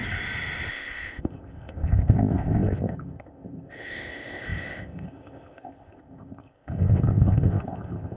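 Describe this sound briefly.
Scuba regulator breathing heard underwater: a hissing inhale through the regulator alternating with a rumble of exhaled bubbles, about five breaths.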